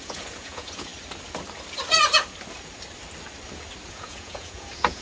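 A short, wavering farm-animal call about one and a half seconds in, with a quavering pitch and lasting about half a second. Faint clinks of spoons on plates run under it.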